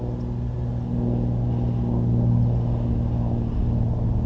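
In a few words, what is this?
engine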